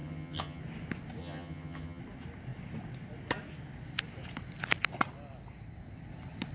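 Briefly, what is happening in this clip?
Tennis balls being hit with a racket and bouncing on a hard court.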